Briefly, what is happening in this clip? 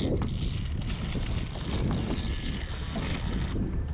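Wind buffeting the microphone in a steady low rumble, over the wash of sea water around a boat's bow.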